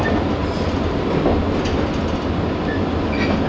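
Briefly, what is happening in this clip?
Running noise of a JR 115 series 1000 subseries electric train, heard inside motor car KuMoHa 115-1015: a steady rumble of wheels on rail.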